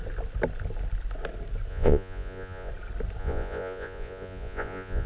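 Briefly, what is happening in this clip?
Underwater ambience picked up through a camera's waterproof housing.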